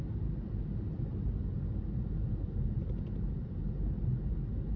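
Steady low rumble of a car driving at cruising speed, heard from inside the cabin: engine and tyre noise on the road.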